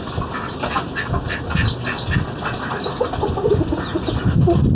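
Farmyard birds calling in the background, a run of short repeated calls. A louder low rumble comes in near the end.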